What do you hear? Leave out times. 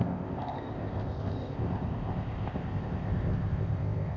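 Steady low rumble of a passing motor vehicle.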